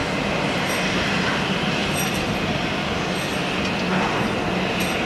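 Steady mechanical drone from a parked Boeing 737-300 at the gate, with short, faint, high-pitched chirps about once a second.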